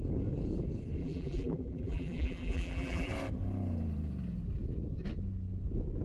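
Land Rover-based comp safari race car driving past at speed over grass. Its engine note climbs as it approaches, then drops in pitch as it passes about three and a half seconds in and pulls away. Wind rumbles on the microphone throughout.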